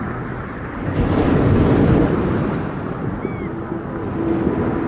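Ocean-themed ambient soundtrack: a low rumbling wash of noise like distant surf that swells about a second in and then settles, with a steady low held tone coming in past the middle.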